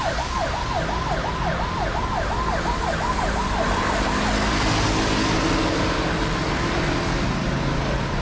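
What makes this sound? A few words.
siren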